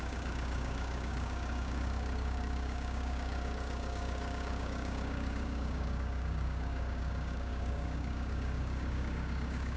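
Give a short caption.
Bobcat skid-steer loader's engine running steadily while the machine carries a stack of lumber on its forks.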